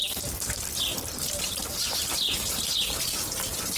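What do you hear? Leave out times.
Soapy water poured from a small plastic jug onto a wet dog's coat, trickling and dripping, while a bird chirps again and again with short falling notes.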